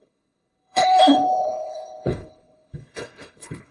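Doorbell chime: two notes struck in quick succession, ringing and fading over about a second and a half. A sharp click and a few soft thuds follow.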